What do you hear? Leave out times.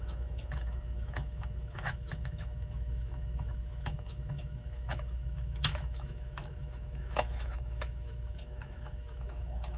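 Small, irregular clicks and light scrapes of a tool prying a clock hand off its shaft, working around it, over a steady low hum.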